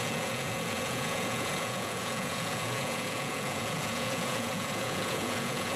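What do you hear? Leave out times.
Johnson 15 hp two-stroke outboard motor running steadily at a constant speed.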